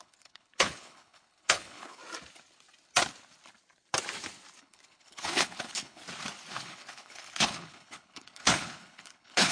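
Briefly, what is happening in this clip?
Dry stalks and dead banana leaves being snapped and crushed by hand.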